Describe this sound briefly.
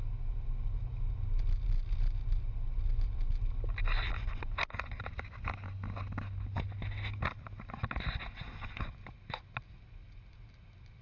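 Corvette Z06's V8 engine heard from inside the cabin, running at a steady low drone while cruising.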